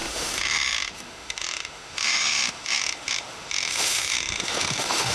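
Rapid mechanical ratcheting, in several bursts that cut in and out abruptly.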